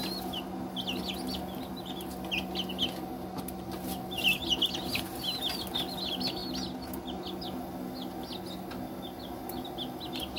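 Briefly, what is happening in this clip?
Young chicks peeping in many short, high chirps while pecking feed from a plastic feeder tray, with a few sharp pecking clicks. A steady low hum runs underneath.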